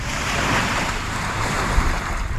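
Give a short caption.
Lake waves washing onto a sandy beach, with wind buffeting the microphone in gusts.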